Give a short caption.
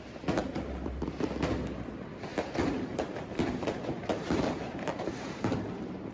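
Fireworks going off without a break, a dense run of sharp bangs and crackling reports, many overlapping.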